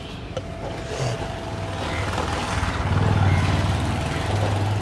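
Motorcycle engine running as it rides past, growing louder to a peak a little past the middle and then easing off slightly.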